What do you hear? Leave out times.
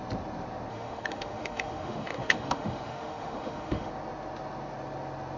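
Safari vehicle's engine running steadily with a low hum as it creeps over rough ground.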